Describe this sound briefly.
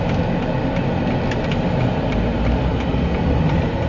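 Car engine and road noise heard inside the cabin as the car slows for a turn, steady and low.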